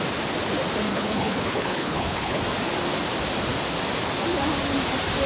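Steady rushing roar of a waterfall, with faint voices underneath.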